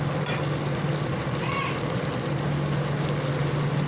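Pork chops simmering in sauce in a metal wok over the stove: a steady low hum and hiss, with a couple of light clicks of a spoon.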